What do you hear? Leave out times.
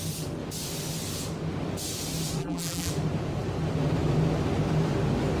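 Compressed-air hiss of a gravity-feed paint spray gun spraying paint. The hiss cuts out briefly many times as the trigger is released between passes.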